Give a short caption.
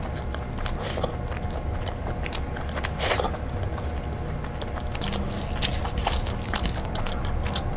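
Close-miked eating: a person chewing and biting through mouthfuls of rice and curry eaten by hand, with many short sharp clicks as she chews.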